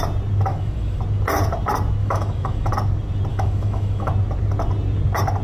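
Glass clip-top jar being handled and wiped dry with a cloth: irregular light knocks and clinks of glass, the loudest about a second in.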